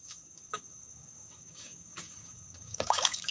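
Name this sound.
dripping water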